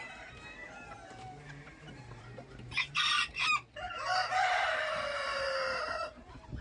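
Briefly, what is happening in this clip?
Chickens clucking and calling, with roosters crowing several times.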